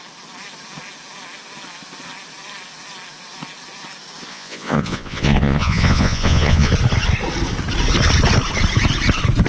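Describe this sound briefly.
A quiet stretch with a few faint ticks from a baitcasting reel being cranked.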